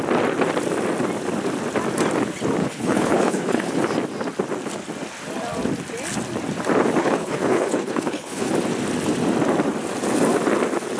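Wind buffeting the microphone, a rushing rumble that rises and falls in gusts, dipping briefly a little after the middle.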